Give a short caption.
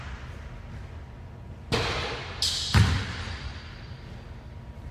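A basketball bouncing on a hardwood gym floor and striking the rim and backboard during dunk practice.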